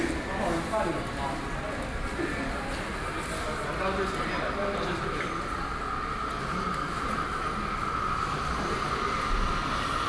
Guandu Station, Taipei City - In the Station
In the station platform, Children crying, Sound broadcasting, The distant sound of firecrackers, Train stops
Binaural recordings, Sony PCM D50 + Soundman OKM II
Taipei City, Taiwan, 22 April